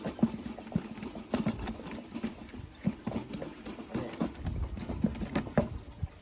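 Live freshly netted fish thrashing in a plastic bucket, irregular thumps and knocks against its walls and floor.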